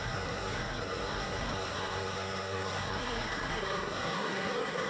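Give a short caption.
Kubota DC-70 combine harvester's diesel engine running steadily under the rattle of the machine.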